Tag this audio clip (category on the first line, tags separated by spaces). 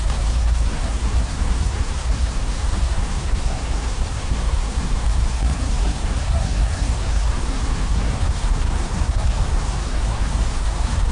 Soundscapes > Nature
soundscape natural-soundscape phenological-recording field-recording meadow alice-holt-forest nature raspberry-pi